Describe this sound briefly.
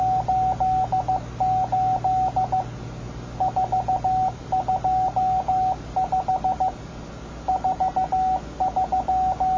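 Morse code (CW) sent as a single steady beep tone, keyed in quick dots and dashes.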